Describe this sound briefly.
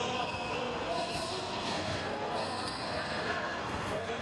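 Indoor basketball game on a hardwood court: the ball bouncing and players' voices calling out, echoing in the large gym.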